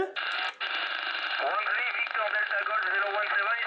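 Single-sideband radio reception from an 11-metre transceiver's speaker: a thin, narrow-band voice from a distant station, weak and half-buried in steady hiss and static. The hiss opens just after the start, breaks off briefly before the first second, then runs on with the faint voice.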